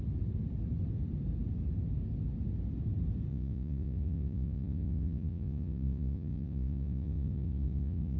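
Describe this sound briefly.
Steady low cabin rumble inside an Airbus A320 in flight: engine and airflow noise, even throughout with no distinct events.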